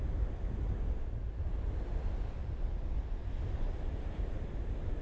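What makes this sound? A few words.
wind and surf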